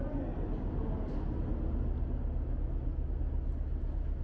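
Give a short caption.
Steady low drone of a car ferry's engines heard from on board, with no change in pace.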